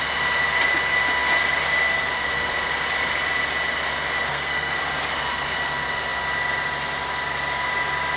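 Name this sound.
grapple truck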